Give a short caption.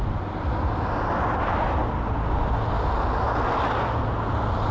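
A car driving through town: steady road and engine noise.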